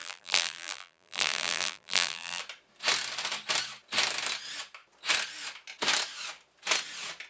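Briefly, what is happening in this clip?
Cordless impact driver hammering out the 1/2-inch flange bolts from a Dana 20 transfer case's bottom plate.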